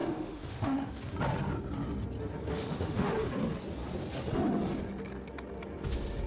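Royal Bengal tiger snarling and roaring several times over, in quick successive bursts.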